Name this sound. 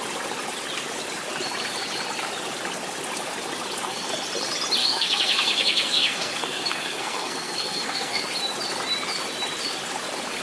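stream and birds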